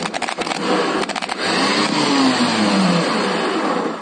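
Car starter motor, out of the car and wired straight to the battery, spinning free on a bench test: a few crackling clicks as the wire is touched to the terminal, then a steady whirring whine for about three seconds that winds down near the end. The motor runs, so the starter works.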